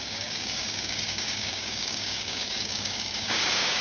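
Top Fuel dragsters' supercharged nitromethane V8 engines running at the starting line, then a sudden, much louder, harsh blast about three and a half seconds in as the pair launches at full throttle.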